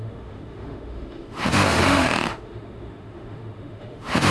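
Donkey braying: loud harsh calls about every two and a half seconds, one in the middle and another starting near the end.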